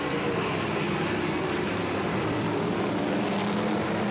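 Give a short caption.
A pack of NASCAR modified race cars' V8 engines running together around the track, several engine notes overlapping and rising and falling as the cars pass through the turns.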